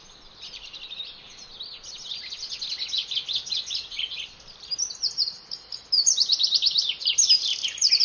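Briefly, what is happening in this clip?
Several woodland songbirds singing at once, their phrases overlapping.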